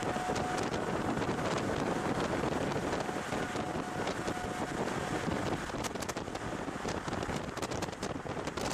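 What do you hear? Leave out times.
Outdoor tornado warning siren wailing.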